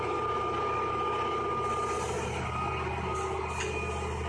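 Big diesel engine of a Cat hydraulic mining shovel running steadily, a deep even drone with a thin high whine over it that fades about halfway through.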